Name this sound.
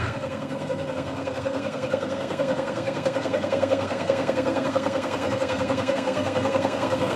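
machine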